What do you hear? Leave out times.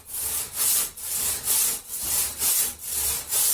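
One-man crosscut saw, freshly sharpened and set, sawing by hand through a dried mulberry log.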